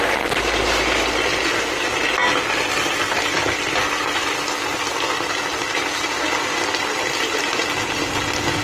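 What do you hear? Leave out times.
Pot of beans simmering on a gas stove with a steady hiss, while a serving spoon stirs and scoops the beans, knocking sharply against the stainless steel pot several times.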